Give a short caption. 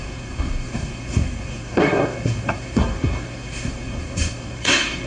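Clothes being gathered and handled.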